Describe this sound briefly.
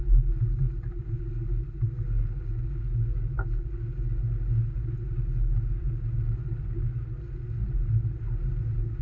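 Wind and water rushing past an Olson 25 sailboat sailing heeled through choppy water, a steady low rumble with scattered short knocks and splashes.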